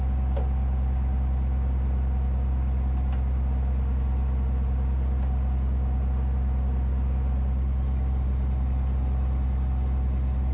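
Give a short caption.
Tow truck's engine running at a steady speed, with a faint steady whine over it, while it powers the winch that pulls a tipped pickup upright.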